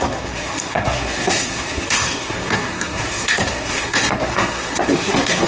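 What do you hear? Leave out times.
Heavy butcher's cleaver chopping through goat ribs on a wooden chopping block.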